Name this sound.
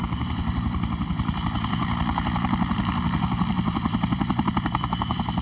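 machine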